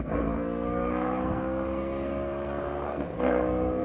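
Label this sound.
motorcycle exhaust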